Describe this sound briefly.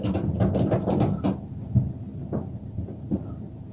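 Irregular knocks, clatters and rattles inside a Fiat Ducato van's cab over a steady low hum.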